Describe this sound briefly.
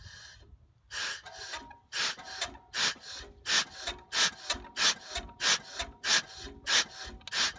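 A Field Marshall single-cylinder diesel tractor being turned over by hand crank.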